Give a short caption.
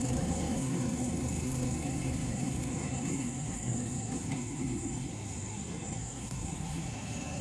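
Engine of a homemade wheel loader, a Kawasaki, running steadily as the machine drives and pushes snow with its bucket.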